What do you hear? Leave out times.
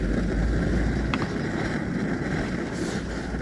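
Wind buffeting the microphone: a steady rush with a low rumble that swells and fades. A few light clicks of a cup and thermos being handled sound through it.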